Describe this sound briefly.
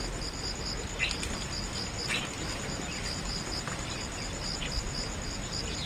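Insects chirping in steady, evenly pulsed high trills, with scattered light clicks and rustles from onion leaves being handled.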